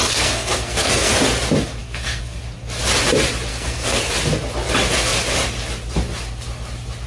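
Packaging being rustled and pulled open by hand as an item is unwrapped, with small knocks of handling. It is loudest in the first two seconds and again about three seconds in, then quieter.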